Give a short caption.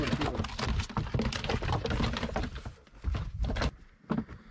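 A freshly caught fish flapping in a metal bucket among other fish.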